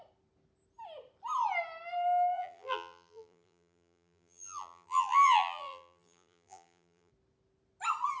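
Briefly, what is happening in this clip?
Husky puppy whining and howling in three drawn-out bouts, high-pitched calls that slide up and down in pitch, with short gaps between. The puppy is protesting at being confined in a playpen.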